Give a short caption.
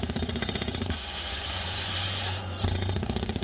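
Percussion rock drill on a tracked ground-screw rig hammering rapidly as it bores a pilot hole through rocky clay, over the steady drone of the rig's engine.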